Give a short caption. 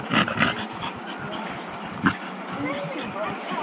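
Two dogs playing tug-of-war over a rope toy, making faint play noises.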